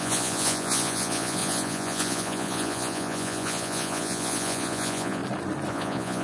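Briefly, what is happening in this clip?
Pork-belly aom broth simmering under a pile of flowering Chinese cabbage in a wok: a steady bubbling with scattered faint crackles.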